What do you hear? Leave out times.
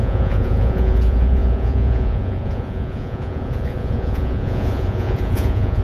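Solaris Urbino 12 IV city bus heard from inside while driving.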